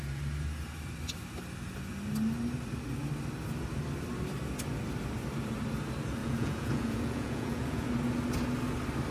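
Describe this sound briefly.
Carver S+ electric tricycle heard from the driver's seat.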